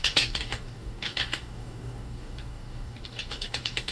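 Computer keyboard typing: quick runs of keystroke clicks in three bursts, one at the start, a short one about a second in, and another in the last second, with pauses between.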